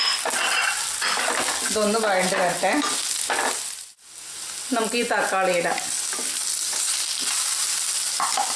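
Wooden spatula stirring and scraping shallots and curry leaves frying in coconut oil in an earthenware pot, over a steady sizzle. The sound drops out briefly a little over three and a half seconds in.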